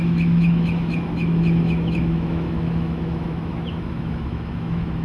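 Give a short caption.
Twin Yamaha F115 four-stroke outboards running at speed on a passing boat.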